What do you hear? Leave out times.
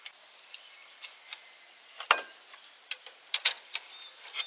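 Steady high-pitched insect drone.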